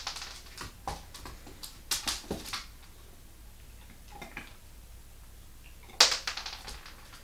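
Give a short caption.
A young American Staffordshire Terrier crunching on something hard.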